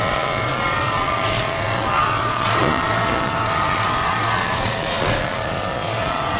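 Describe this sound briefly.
Electric hair clippers running with a steady buzz as they shave the hair off a woman's head.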